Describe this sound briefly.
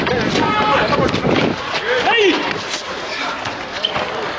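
A basketball game on an outdoor concrete court: the ball bouncing repeatedly and players' feet on the court, with players' voices calling out at intervals.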